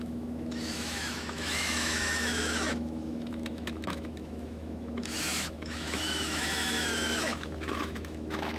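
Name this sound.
cordless drill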